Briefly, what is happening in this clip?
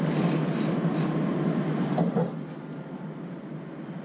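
Steady outdoor background noise, a hissing rumble with no clear tone.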